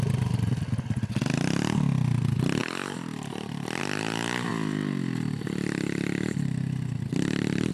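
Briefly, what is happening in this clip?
Engine of a 107cc Honda-clone minibike, a single-cylinder four-stroke, being ridden hard. It revs up and drops back again and again as the rider works the throttle and gears.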